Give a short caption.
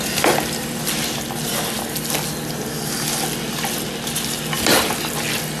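Wooden spatula stirring carrot and chayote strips for chow mein in a large pot, over a faint sizzle of the vegetables frying.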